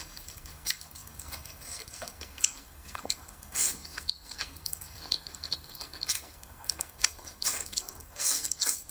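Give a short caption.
Close-miked mouth sounds of eating sticky hot dry noodles: slurping strands in and chewing, a dense, irregular stream of short wet smacks and clicks.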